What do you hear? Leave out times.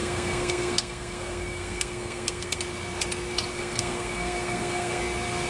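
Steady background hum with a constant whine, with scattered sharp clicks and taps from a hand ratchet and socket extension being worked on bolts at the timing-chain end of a V8 engine.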